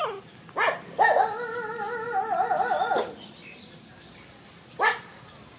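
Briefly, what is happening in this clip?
An animal's high, wavering cries.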